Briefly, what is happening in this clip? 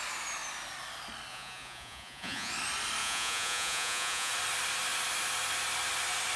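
Corded circular saw cutting a wooden board.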